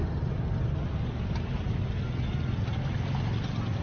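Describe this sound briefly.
Busy night street ambience with a steady low traffic rumble.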